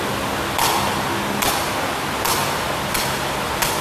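A woven sepak takraw ball being headed straight up again and again: five sharp taps, roughly one every three-quarters of a second, the first the loudest.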